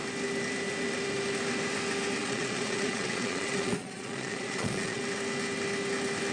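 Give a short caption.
Cricket bowling machine's spinning wheels running with a steady motor whine.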